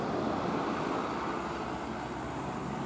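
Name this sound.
road traffic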